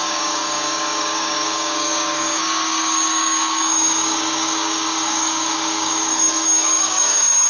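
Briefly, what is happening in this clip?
Hobby CNC router cutting with a 2 mm three-flute cutter: a steady motor whine.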